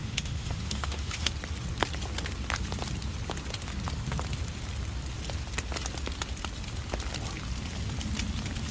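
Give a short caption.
Rain falling, with many scattered sharp drop ticks over a low steady rumble.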